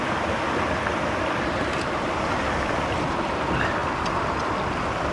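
Steady rushing of a flowing stream, an even hiss of moving water, with a few faint ticks over it.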